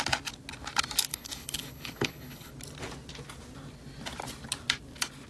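Scattered light clicks and knocks of a graphics card being handled and turned over on a wooden bench, as its metal-and-plastic cooler shroud and circuit board bump and tap. There are a few clicks in the first second or so, a sharper one about two seconds in, and two more near the end.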